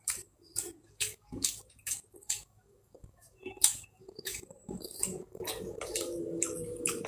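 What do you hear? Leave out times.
Close-up mouth sounds of someone eating rice and curry by hand: a steady run of short, wet chewing clicks and smacks.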